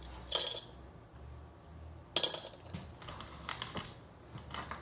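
Metal finger rings set down on a hard surface: a clink about half a second in, a louder clatter a little past two seconds, then several lighter clicks.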